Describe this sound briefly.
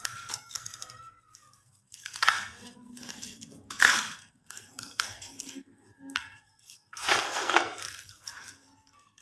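Dry sand-cement lumps crumbled and crushed by hand into a plastic bucket: irregular bursts of gritty crunching with short pauses between squeezes.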